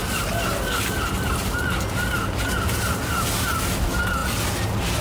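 A bird calling: one short, clear note repeated about two to three times a second at a steady pitch, stopping about four and a half seconds in.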